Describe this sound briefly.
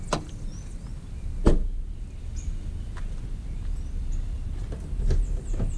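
Knocks and thuds of a car's boot and doors being handled, a handful of sharp ones spread through, over a steady low rumble of wind and handling on the microphone.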